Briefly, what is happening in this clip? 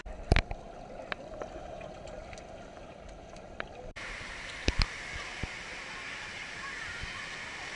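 Pool water sloshing and lapping against a GoPro held at the waterline.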